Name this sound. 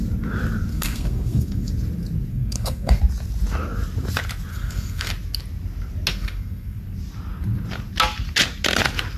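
power drill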